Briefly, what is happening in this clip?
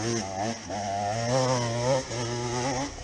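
Dirt bike engine revving hard, its pitch rising and falling repeatedly as a bike climbs a steep dirt hill.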